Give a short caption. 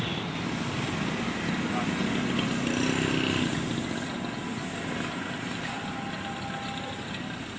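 Indistinct voices over steady outdoor background noise.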